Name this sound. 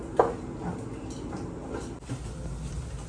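bowl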